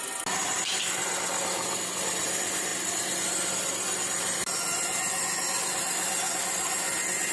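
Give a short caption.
Band saw running and ripping wooden boards lengthwise into strips, a steady cutting noise.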